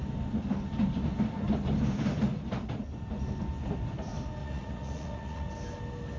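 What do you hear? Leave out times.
C151 MRT train heard from inside the carriage as it slows into a station.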